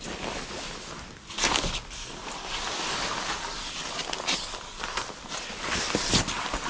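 Jackets on hangers rustling and sliding along a clothes rack as hands push through them, with a few sharp knocks.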